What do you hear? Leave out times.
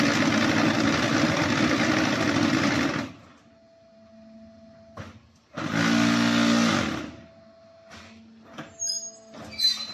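QT4-18 concrete hollow block machine working through a moulding cycle. The electric motor hums steadily throughout.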